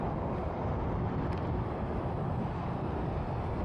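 Steady outdoor ambient noise: a constant rushing sound with a low rumble underneath, with no distinct events.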